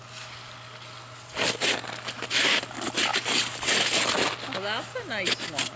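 Irregular crunching and scraping on crusty, snow-covered ice, starting about one and a half seconds in, as a landed walleye is grabbed and lifted off the ice. A short murmur of a voice near the end.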